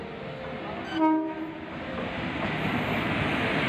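Electric passenger train approaching a platform, its locomotive sounding one short horn blast about a second in, then a steadily rising rumble as the train draws close.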